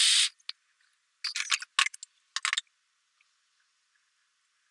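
A Thermomix blender chopping dried ground beef, a steady whirring that cuts off suddenly about half a second in. A quick run of clicks and rattles follows a second later.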